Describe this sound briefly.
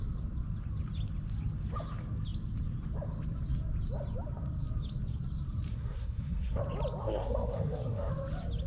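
Farm animal calls.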